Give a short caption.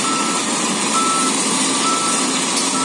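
A heavy machine's reverse alarm beeps at a steady pace over the running engines of a dump truck and a wheel loader.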